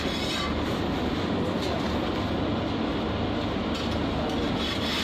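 Steady, loud mechanical rumble with a hiss over it, continuing without a break.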